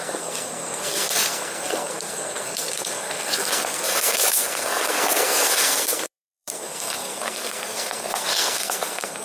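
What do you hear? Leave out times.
Footsteps moving quickly through dry leaves and undergrowth, with irregular crackles and snaps of twigs.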